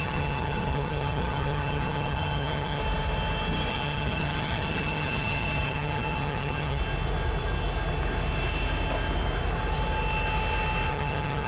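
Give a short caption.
Diesel-electric freight locomotives running in a rail yard, one rolling slowly: a steady low engine rumble with a high, even whine over it.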